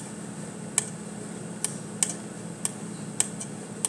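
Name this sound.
computer clicks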